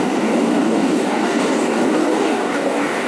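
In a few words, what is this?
train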